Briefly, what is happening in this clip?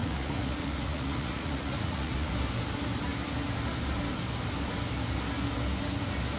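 Steady low rumble and hum of running commercial kitchen machinery.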